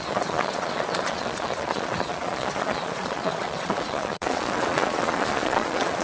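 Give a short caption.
Heavy rain falling steadily.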